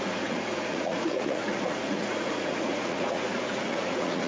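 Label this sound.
aquarium water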